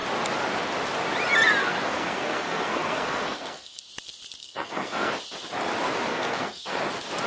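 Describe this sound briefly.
Rustling and handling noise of hands working on a motorcycle frame and engine, broken into many short pieces that start and stop abruptly, over a steady hiss, with a few faint squeaks.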